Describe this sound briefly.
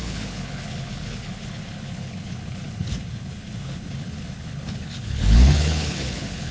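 Mazda6 sedan's engine revving in about eight short bursts, each rising and falling in pitch, with a steady idle between them, as the car tries to drive out of deep snow.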